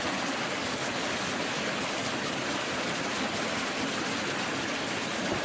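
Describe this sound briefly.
Forest stream water rushing steadily over rocks, an unbroken even rush with no change in level.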